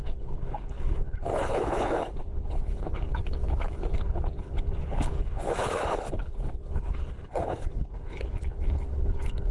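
Close-up mouth sounds of someone eating noodle soup: two loud slurps, about 1.5 and 5.5 seconds in, of broth sipped from the bowl's rim and of noodles sucked up, plus a shorter slurp and small chewing and lip noises between them. There is a brief squeaky sound near the end.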